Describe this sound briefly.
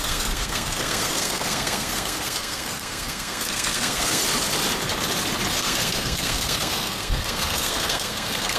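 Heavy rain pouring in a windstorm.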